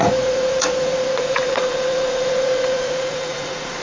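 A few sharp clicks and knocks from a Victor Type II acoustic phonograph after the record has ended, as the brake lever beside the turntable is worked and the record comes to a stop. The clicks come about once a second in the first two seconds, over a faint steady hum.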